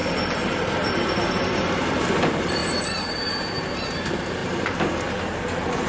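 Hot oil sizzling steadily in a large wok of deep-frying dough-coated chicken balls. A thin, high squeal joins in around the middle for about a second and a half, and there are two short clicks.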